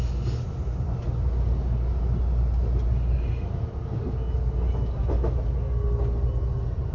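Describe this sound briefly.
CPTM Line 8 commuter train running at speed, a steady low rumble of wheels on track and running gear heard from inside the passenger car.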